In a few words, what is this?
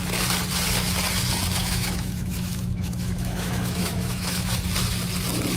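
paper towel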